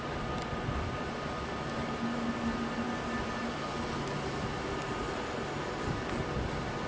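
Virgin Class 390 Pendolino electric trains: a steady, loud mechanical rush with thin steady whining tones from a standing train's onboard equipment, while another Pendolino pulls out of the platform.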